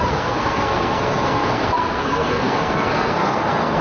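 Steady city street traffic noise, an even background rush.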